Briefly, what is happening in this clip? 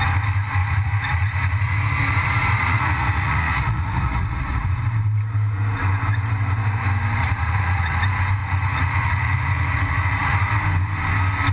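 Abarth 500 Assetto Corse race car's turbocharged 1.4-litre four-cylinder engine, heard from inside its stripped, caged cabin, running hard at racing speed.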